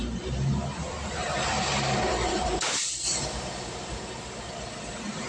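Road noise from riding along a highway: a vehicle engine hum under a rushing of wind and tyres, swelling loudest for a second or so about one and a half seconds in.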